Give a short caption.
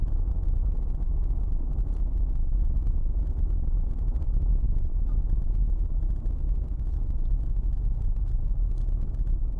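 A car's engine and road noise heard from inside the cabin while driving: a steady low rumble with no change in pace.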